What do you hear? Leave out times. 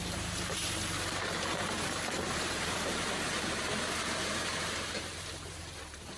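Komatsu D20P crawler bulldozer's diesel engine running steadily under load, with the rough scraping and scattered knocks of stone being pushed.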